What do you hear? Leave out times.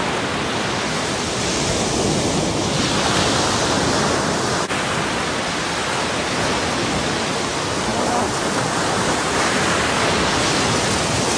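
Ocean surf breaking on a beach.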